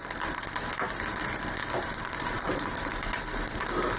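Egg frying in a cast-iron skillet set a little hot: steady sizzling dotted with many small sharp pops and crackles.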